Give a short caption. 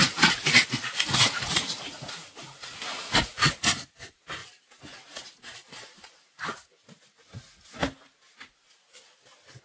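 Digging in dry, crumbly soil: quick, rhythmic scraping strokes into the earth as a hole is dug out and loose dirt is scooped away by hand.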